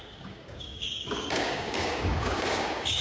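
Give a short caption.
Squash rally: a squash ball struck by rackets and smacking off the court walls in quick, irregular knocks that echo around the court, with shoes squeaking on the wooden floor.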